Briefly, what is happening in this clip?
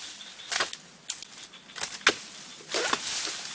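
Dry palm fronds and leaves rustling and crackling.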